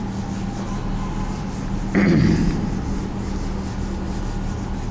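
Whiteboard duster rubbing across the board over a steady low hum. About two seconds in there is one short, loud sound that slides down in pitch.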